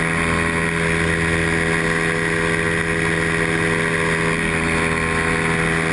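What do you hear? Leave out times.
Nirvana Rodeo paramotor's two-stroke engine and propeller running in flight.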